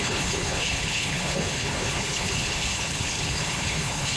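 Dental suction hissing steadily as it draws air and saliva from the patient's mouth, with a couple of faint clicks.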